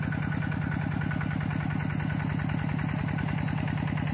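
Engine of a pond-draining water pump running steadily with an even, rapid beat, pushing water out through a 6-inch pipe.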